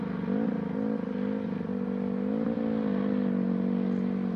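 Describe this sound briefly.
Paramotor's backpack engine and propeller running as the powered paraglider flies by.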